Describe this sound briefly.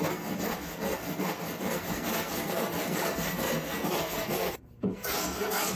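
Fast, rhythmic strokes of a hand tool cutting or shaving a pine board.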